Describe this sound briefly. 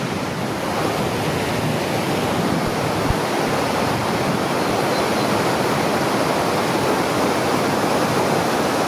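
Shallow moorland river rushing steadily over limestone rocks and small cascades.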